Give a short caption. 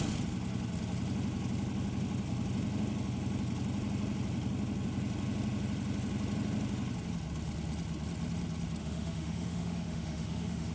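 1970 Chevy LT1 350 small-block V8 running on an engine stand through short open exhaust pipes, holding a steady fast idle.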